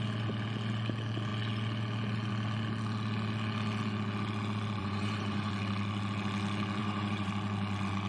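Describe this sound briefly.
Antique Oliver farm tractor's engine running steadily under load as it pulls a weight-transfer sled, a constant low drone.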